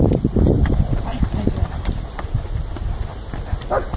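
Hoofbeats of a Mangalarga colt gaiting in the marcha picada on arena dirt: a quick, even run of soft beats that grows fainter as the horse moves off.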